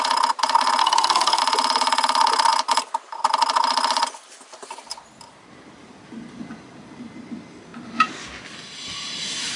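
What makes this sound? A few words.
metal filing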